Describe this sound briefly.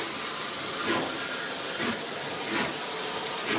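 Three-cylinder Bulleid Merchant Navy class Pacific steam locomotive pulling away: a loud steady hiss of steam with a string of beats that come closer together as it gathers speed and its coaches roll past.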